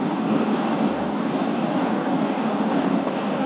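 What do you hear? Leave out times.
Passenger train running along the track, heard from its rear generator van.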